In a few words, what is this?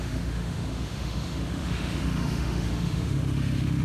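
vehicle engine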